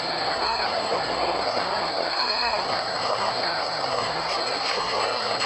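Steady chorus of night insects over the trail camera's hiss. A few soft crunches of leaf litter near the end as the deer step and feed.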